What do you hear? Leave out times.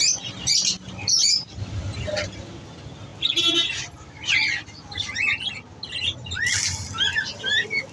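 A shop full of caged pet birds, budgerigars, lovebirds and small finches, chirping and squawking over one another in short calls.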